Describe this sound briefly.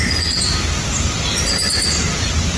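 Songbirds calling over a steady low hum of outdoor ambience.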